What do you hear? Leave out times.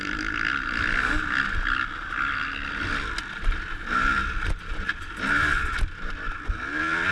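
Dirt bike engine heard from the rider's helmet.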